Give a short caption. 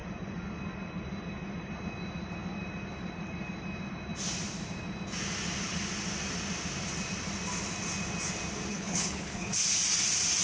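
WDP4B diesel-electric locomotive with its 16-cylinder two-stroke EMD engine running as the train rolls in along the platform.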